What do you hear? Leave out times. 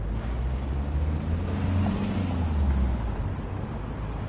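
Street traffic with a double-decker bus pulling past close by.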